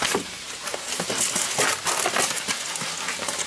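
Light, irregular clicks and taps of hand tools and wood being handled, several a second and unevenly spaced.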